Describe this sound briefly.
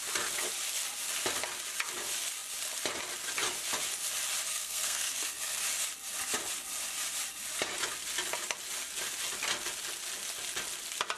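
Fried rice sizzling in a wok while a wooden spatula stirs and scrapes it and the wok is tossed: a steady frying hiss with many short scrapes and knocks.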